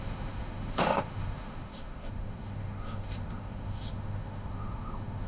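Baked salt crust on a whole fish being broken off and handled with metal tongs: one sharp crack about half a second in, then a few faint light clicks.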